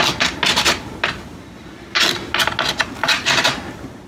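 Utility knife blade scraping across wet acrylic paint on a gesso-primed plywood board: a run of short scrapes, a pause of about a second, then another run of scrapes.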